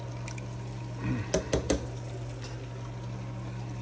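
Chicken wings bubbling in hot canola oil in a stainless steel pot, with three quick clinks of metal tongs against the pot about one and a half seconds in as the wings are lifted out.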